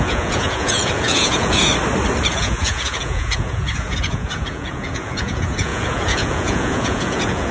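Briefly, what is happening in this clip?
Gulls calling as they circle over the shore, over the steady wash of waves breaking on a pebble beach, with wind rumbling on the microphone.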